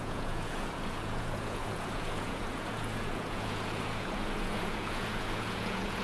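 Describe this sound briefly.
A sailing yacht's engine running steadily as the boat motors along, with water rushing past the hull.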